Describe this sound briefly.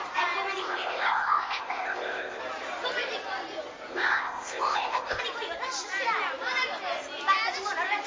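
Crowd of schoolchildren chattering and calling out all at once, many voices overlapping.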